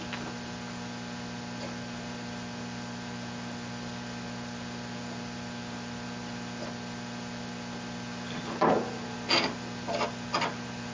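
Steady low electrical hum made of several evenly spaced tones. About eight seconds in comes one sharp knock, then a few lighter clicks and taps as the small circuit board is handled.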